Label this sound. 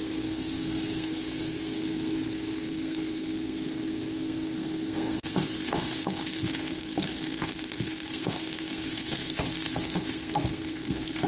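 frying food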